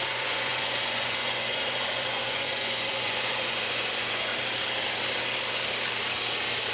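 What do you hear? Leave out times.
Metal-cutting bandsaw running as its blade cuts through metal block stock, a steady mechanical hum.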